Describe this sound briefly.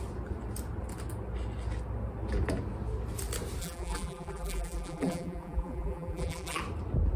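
Cooked blue crab shells cracking and clicking as they are picked apart by hand, in scattered short snaps.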